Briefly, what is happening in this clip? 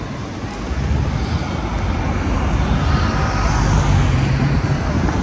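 City street traffic: a steady rumble of passing vehicles.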